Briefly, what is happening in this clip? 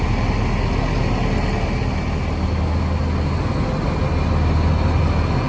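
Coach bus diesel engines idling: a steady low rumble.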